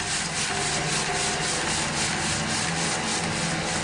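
Grand piano strings rubbed from inside the instrument: a faint, rhythmic scraping, about four strokes a second, with low sustained string tones ringing underneath.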